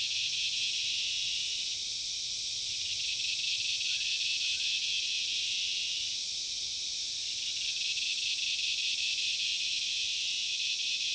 Minyon Falls, Australia: Cicadas in Summer
The sound of cicadas in Australian rainforests during summer can be intoxicatingly loud. Their slow communal pulse is quite hypnotic. On the day of this recording their call lasted for hours.